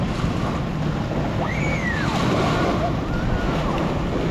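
Steady rush of wind on the microphone. A brief high call rises and falls about two seconds in, with a fainter one about a second later.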